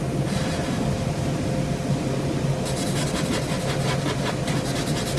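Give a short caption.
Black felt-tip marker scratching faintly across paper as an area is coloured in, stroke after stroke, with a few short pauses.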